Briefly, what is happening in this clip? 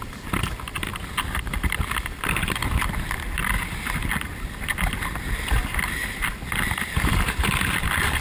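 Wind rumbling on the microphone under scattered clicks and knocks of the fly reel and gear being handled, with light splashing as a trout is brought to the landing net in shallow water.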